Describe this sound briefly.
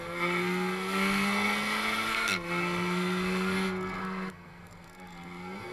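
Exhaust of a 2017 facelift Audi S3 (8V) and its turbocharged 2.0-litre four-cylinder, heard at the rear tips while driving: the revs climb through several pulls and drop away between them.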